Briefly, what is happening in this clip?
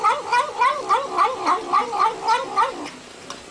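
Domestic cat growl-mewing while it eats.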